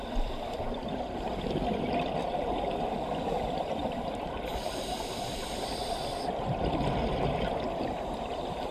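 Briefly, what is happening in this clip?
Scuba diving breathing heard underwater through the camera housing.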